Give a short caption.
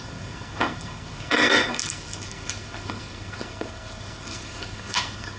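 Roasted sweet chestnut shells cracking and snapping as they are peeled apart by hand.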